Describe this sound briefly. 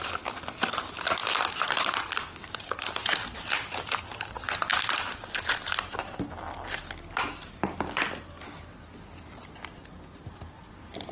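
Brown paper packet crinkling and tearing as it is ripped open by hand and the rolls of washi tape are pulled out.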